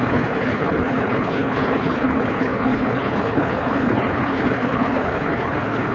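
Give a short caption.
Rumble of a Seoul Subway Line 6 train running away through the tunnel after leaving the station.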